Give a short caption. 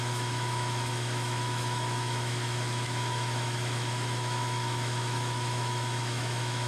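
Milling machine spindle running steadily as a number 21 twist drill bores a tap-drill hole for a 10-32 thread into an aluminum block. A steady low hum with a steady higher whine runs throughout.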